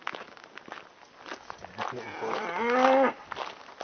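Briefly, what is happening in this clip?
Cattle mooing.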